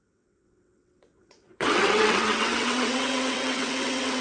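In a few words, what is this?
blender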